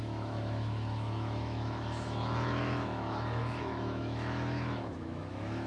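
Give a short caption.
Jet ski engine running, with a steady low hum.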